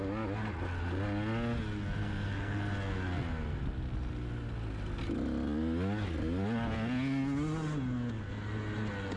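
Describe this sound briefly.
KTM 150 XC-W two-stroke single-cylinder dirt bike engine under way, revving up and dropping back again and again as the throttle is worked.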